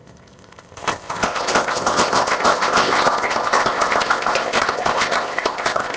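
Audience applause, starting about half a second in and holding steady.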